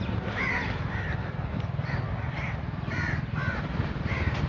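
Crows cawing repeatedly, about eight short harsh calls, over a steady low hum.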